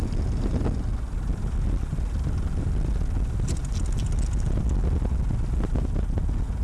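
Loud, steady wind buffeting the microphone on a small open boat on choppy lake water, a low rumble with no clear engine note.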